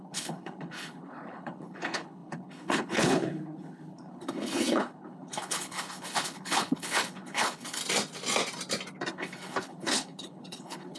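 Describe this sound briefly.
Plate and utensils handled on a kitchen counter.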